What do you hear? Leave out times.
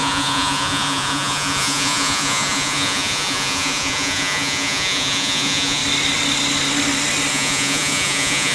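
An automatic wood-turning copy lathe runs with a steady motor hum while its cutters shave a spinning wooden dowel into a stick handle. The high cutting hiss rises and falls as each pass starts and ends.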